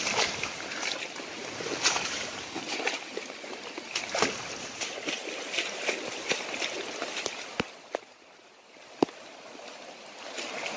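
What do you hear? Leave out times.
Fast, flash-flooded creek water rushing, a steady even rush.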